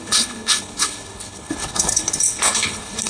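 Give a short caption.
Small metal clicks and clinks as the bottom drain plug is fitted into an Amal Monobloc carburetor body.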